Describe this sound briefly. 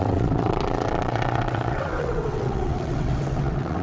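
Scania 144 530's V8 diesel on an open exhaust pipe, pulling away under heavy throttle. The engine note climbs in pitch several times as it accelerates.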